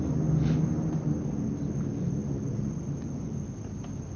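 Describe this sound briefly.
Night insects chirping steadily in a continuous high-pitched drone, with a low rumble underneath and a few faint rustles and clicks of movement in dry leaves.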